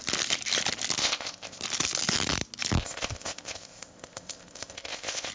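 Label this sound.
booster pack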